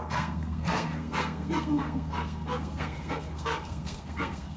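A puppy panting in quick short breaths, about four a second, worked up at the sight of a cat. A steady low hum runs underneath.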